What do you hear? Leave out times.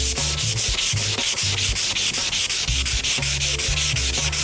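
240-grit sandpaper rubbed by hand back and forth along a wooden board in quick, even strokes: surface preparation sanding before an oil finish.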